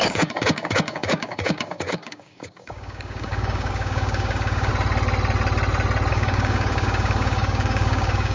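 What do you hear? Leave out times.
Small motor of a homemade toy engine running a rubber-band belt drive and a model water pump, with a fast, even, rattling buzz.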